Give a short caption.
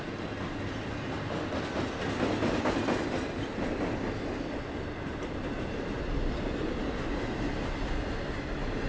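Intermodal freight train's double-stack well cars rolling past at speed: a steady rumble and rattle with wheels clicking over the rails, swelling and easing as the cars go by.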